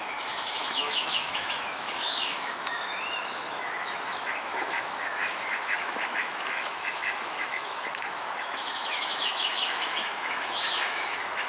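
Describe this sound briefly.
Birds calling over a steady outdoor hiss.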